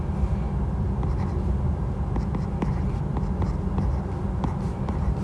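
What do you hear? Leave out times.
Stylus writing on a tablet screen: faint scratchy strokes and light taps as letters are drawn, over a steady low hum.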